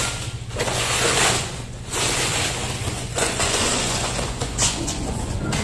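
Clear plastic wrapping crinkling and rustling as it is pulled open by hand, in several long bursts separated by brief pauses.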